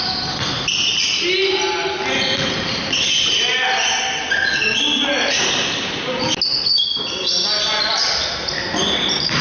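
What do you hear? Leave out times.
A basketball bouncing on a hardwood gym floor during live play, with players' voices echoing through a large gymnasium.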